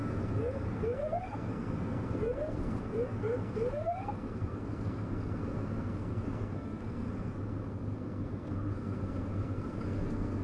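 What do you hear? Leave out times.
Steady engine and road noise heard from inside a moving vehicle.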